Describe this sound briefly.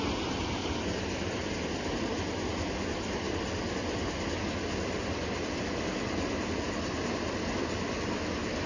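Combine harvester running steadily at close range while its unloading auger pours threshed wheat grain into a trolley, engine drone mixed with the hiss of the falling grain.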